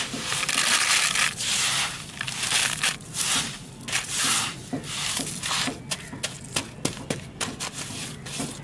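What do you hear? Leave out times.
Small gravel chips being scooped by hand and packed into a plastic tub: gritty crunching and rattling scrapes, with sharp clicks of stones against the tub.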